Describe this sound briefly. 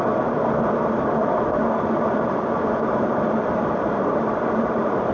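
Steady tyre and road noise of a car driving on a concrete road, heard from inside the cabin, with a faint low hum underneath.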